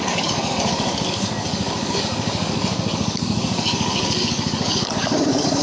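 Steady low mechanical hum, like a distant engine, with two short sharp clicks, one about three seconds in and one about four and a half seconds in.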